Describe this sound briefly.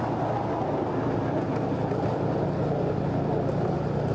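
Steady running noise of a ride-on miniature railway train rolling slowly.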